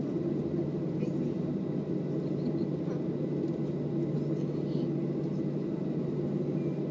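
Steady cabin noise inside a Boeing 737-700 on the ground: the engines at idle and the cabin air give an even low rumble with a faint, steady high whine.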